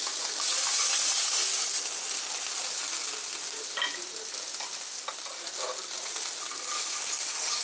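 Hot frying pan of filet mignon and its juices sizzling steadily as the meat is forked out onto a plate, with a single sharp metal clink of the fork about three and a half seconds in.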